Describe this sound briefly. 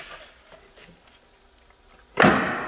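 Knocks and clunks of a snowmobile's cast metal chaincase cover being worked loose by hand and pulled off the chaincase.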